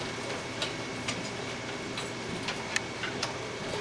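Scattered light clicks and knocks at irregular intervals over a steady room hum with a faint high-pitched whine.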